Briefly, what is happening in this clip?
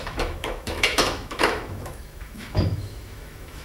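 A flat's front door being unlocked with a key and opened.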